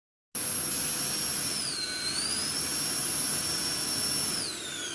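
JetFan 110 electric ducted fan with a 780KV motor on 14S, running at full throttle and drawing about 130 amps: a loud rushing blast with a high whine, cutting in abruptly about half a second in. The whine dips briefly about two seconds in and recovers, then falls steadily near the end as the fan spools down.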